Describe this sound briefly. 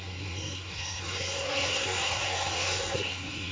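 DYS X230 racing quadcopter's brushless motors and propellers whining in flight, the pitch rising and falling with the throttle.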